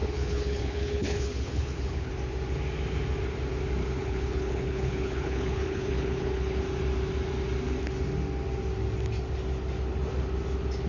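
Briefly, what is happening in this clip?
Inside a Trolza-5265.00 Megapolis trolleybus: a steady electrical hum that holds one pitch, over a constant low rumble, with scattered clicks and rattles from the cabin.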